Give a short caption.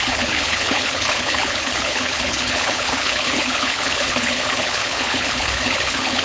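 A small rocky stream, its water trickling and splashing steadily over a rock ledge into a shallow pool.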